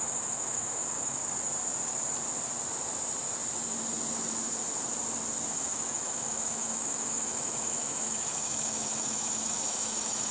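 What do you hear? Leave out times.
Crickets trilling steadily in a continuous high-pitched chorus, with a few brief high chirps cutting through it now and then.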